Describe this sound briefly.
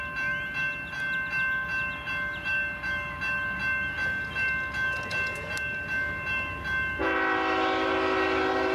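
Train rolling past with a rhythmic clatter and a thin, steady ringing tone.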